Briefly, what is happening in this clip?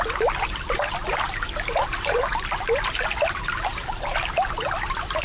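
Water gently lapping and trickling at a shoreline: a continuous, moderate run of soft plinks and gurgles.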